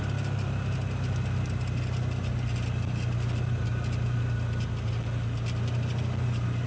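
A vehicle engine running steadily at low speed, a constant low hum.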